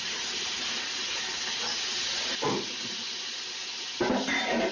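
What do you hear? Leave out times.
Food tipped from a colander into hot oil in an iron kadai, sizzling loudly, with a metal spatula knocking and scraping against the pan a few times.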